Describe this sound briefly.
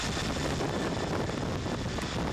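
Boeing 747-400 Freighter's four jet engines at takeoff thrust.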